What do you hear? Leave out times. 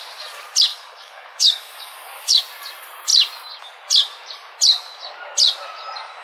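A sparrow chirping over and over.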